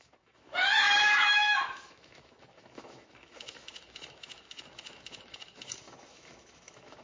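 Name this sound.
woman's voice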